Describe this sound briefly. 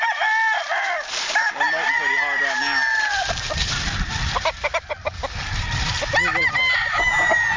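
Game roosters crowing and chickens clucking, with many calls overlapping throughout.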